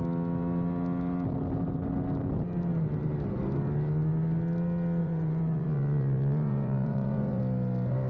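Onboard sound of a Yamaha YZF-R7's 689 cc parallel-twin engine at racing speed, with wind rush. The engine note holds high, drops sharply for a moment about a third of the way in, then climbs and slowly falls. It jumps quickly up and down near the end as the bike comes into a corner, typical of a gear change and then downshifts on braking.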